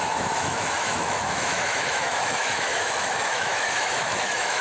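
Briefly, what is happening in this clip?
Passenger train hauled by an EP09 electric locomotive running through the station at speed close by. A long rake of coaches gives a steady loud rush of wheels on the rails.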